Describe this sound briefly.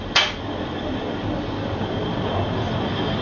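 Train pulling away and gathering speed.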